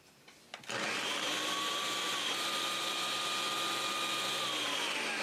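Ninja countertop blender switched on with a click about a second in, then running loud and steady, blending a liquid kulfi milk mixture with bread; its whine sinks in pitch near the end.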